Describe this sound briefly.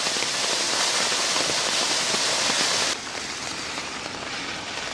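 Steady rushing hiss of falling water from rain runoff cascading down a roadside rock face.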